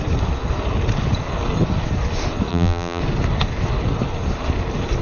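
Wind buffeting the microphone of a camera on a moving bicycle: an uneven low rumble.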